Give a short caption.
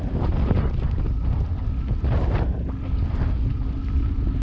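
Wind rushing over a bike-mounted action camera's microphone while a plus-tyred mountain bike rolls along asphalt, with a steady hum from the knobby tyres underneath.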